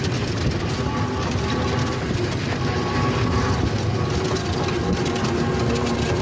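Electric toto rickshaw driving along a road, heard from the passenger seat: a steady road rumble and body rattle with a few small knocks.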